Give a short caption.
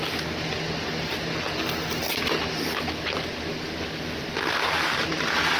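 Packaging being handled.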